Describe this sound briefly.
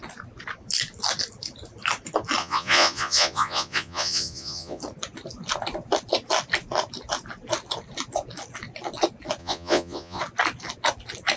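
Close-miked chewing of a mouthful of spiced shrimp curry and rice.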